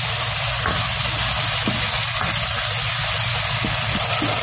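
Chicken livers, onion and garlic sizzling in hot oil in a wok while being stir-fried with a wooden spatula. A few light clicks from the spatula against the pan.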